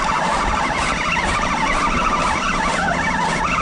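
Fishing reel being cranked steadily, a faint wavering whir, as a hooked fish is reeled up from deep water.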